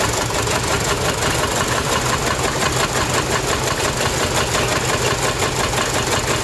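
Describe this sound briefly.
Several vintage tractor engines running at idle together, a dense, steady mechanical clatter.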